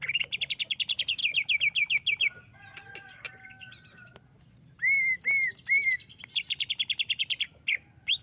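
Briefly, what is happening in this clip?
Greater green leafbird (cucak ijo) singing.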